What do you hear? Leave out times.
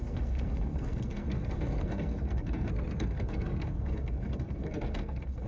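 Low rumble of a slow vehicle rolling along a rough unpaved path.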